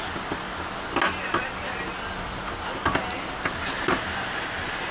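About five sharp metallic clicks at uneven intervals: a screwdriver working the screws of the metal hard-drive cage inside an all-in-one PC.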